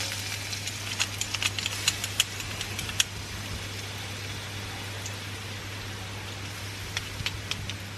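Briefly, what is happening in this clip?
Freshly pressed garlic sizzling in hot oil in an aluminium wok, a steady hiss. Scattered metallic clicks and scrapes come from the garlic press being squeezed and scraped clean with a knife, over a steady low hum.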